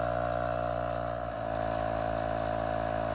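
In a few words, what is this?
tire inflator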